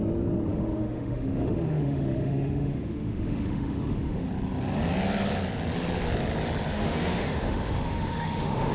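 Tandem paramotor's two-stroke engine and propeller running as it flies in low to land, the engine note wavering up and down. From about halfway the high rushing of the propeller grows stronger as it comes close.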